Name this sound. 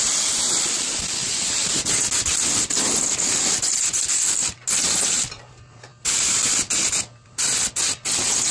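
spray gun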